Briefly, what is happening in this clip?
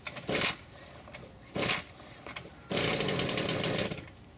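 Stihl FS 240 C-E brushcutter's two-stroke engine being pull-started.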